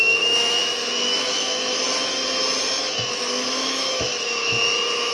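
Electric hand mixer running at speed, its beaters whipping cream into crème chantilly: a steady motor whine that cuts off near the end.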